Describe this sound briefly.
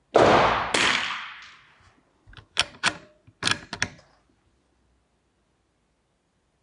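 Unsuppressed .22 LR bolt-action rifle firing SK Standard Plus rounds.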